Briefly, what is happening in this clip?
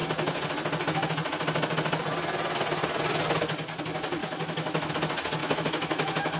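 CNY E900 portable computerised embroidery machine stitching at high speed: a rapid, steady needle clatter over a steady low motor hum.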